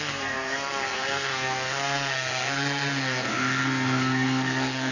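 Motor and rear pusher propeller of a large RC model aircraft running as it taxis on pavement. The pitch wavers up and down as the throttle changes, then settles into a steadier hum in the second half.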